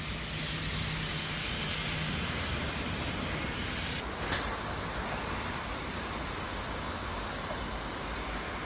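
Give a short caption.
Standing steam locomotive of the Harz narrow-gauge railway, 99 7235-7, a metre-gauge 2-10-2 tank engine, hissing steadily as it vents steam.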